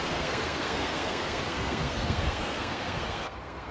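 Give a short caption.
Wind buffeting the microphone.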